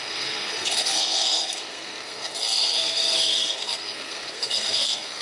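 Cordless angle grinder running and cutting into a buried drain pipe to widen an opening. The grinding gets harsher in three bursts, about a half, two and a half and four and a half seconds in.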